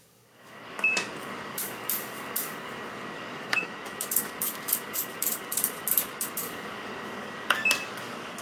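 Electric oven being set and run: a few short button beeps and quick clicks of the turning control dial over a steady whir from the running oven, which starts about a second in and stops shortly before the end.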